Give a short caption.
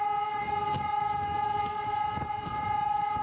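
Civil-defence alarm siren holding one steady, unbroken tone just after winding up to pitch.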